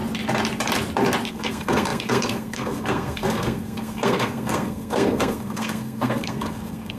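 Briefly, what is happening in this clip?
Screwdriver and fingers working at the screw and plastic end cap of a Kenmore 80 Series top-loading washer's control console: a series of irregular sharp clicks and knocks.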